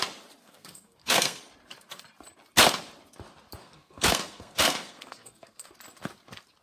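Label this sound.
handgun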